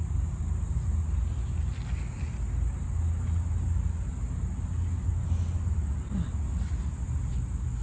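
Insects chirring in a steady, unbroken high drone, over a low rumble on the microphone.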